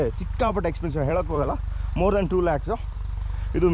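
A man talking over a tractor engine running steadily with a low, even drone, the kind of engine that drives a PTO irrigation pump.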